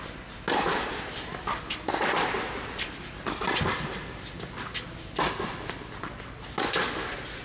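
Tennis balls struck by rackets in a rally: sharp pops about every three seconds, with softer knocks between, echoing in a large indoor court hall.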